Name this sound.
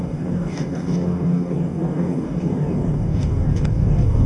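boat engine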